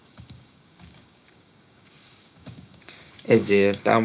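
A few faint, scattered clicks of computer keyboard keys being pressed.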